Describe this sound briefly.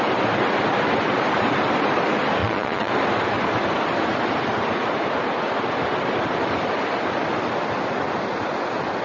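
River rapids: a steady rush of white water tumbling over rocks.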